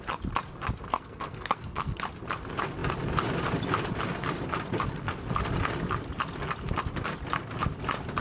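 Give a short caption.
Welsh pony's shod hooves clip-clopping on a tarmac lane in a quick, even rhythm as it pulls a carriage.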